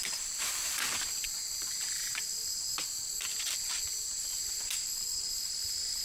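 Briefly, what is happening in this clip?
Rainforest insect chorus: several overlapping steady high-pitched tones, with scattered sharp clicks and knocks at irregular moments.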